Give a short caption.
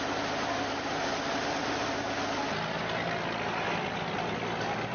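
Boat engine running steadily under rushing river water and wind noise.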